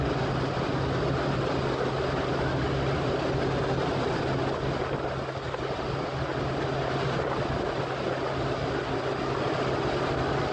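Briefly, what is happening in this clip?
Cruise ship Carnival Valor under way at sea: its wake churns and rushes over a steady low hum from the ship, with wind on the microphone.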